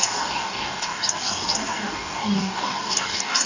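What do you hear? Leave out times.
Birds calling: groups of three or four quick, high whistles falling in pitch, repeated several times, mixed with lower chirping notes over a steady background hum.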